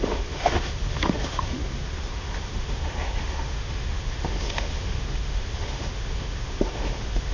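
Steady low wind rumble on the microphone, with scattered light clicks and knocks, several in the first second and a half and a few more later, as an angler lands and handles a smallmouth bass at the rocky water's edge.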